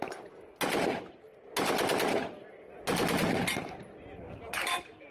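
FN SCAR-L (Mk16) 5.56 mm rifle firing a string of short full-automatic bursts, the two longest about half a second each, with shorter bursts before and after.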